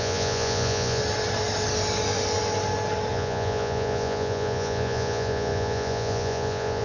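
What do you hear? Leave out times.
Hot-water pressure washer spraying a truck: the high-pressure jet hisses over a steady machine hum.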